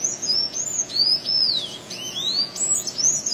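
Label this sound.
tanager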